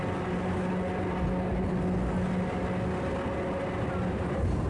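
Historic electric tram running, heard from inside the car: a steady rumble of wheels on the rails with a steady low hum.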